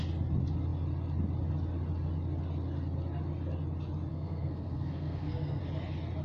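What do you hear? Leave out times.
Steady low hum of a running electric fan, with a few short sharp crackles of a plastic sauce bag being handled.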